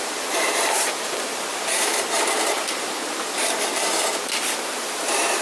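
Craft knife blade cutting through chipboard on a cutting mat: a series of short, faint scraping strokes as the blade is run along the same line more than once through the thick board.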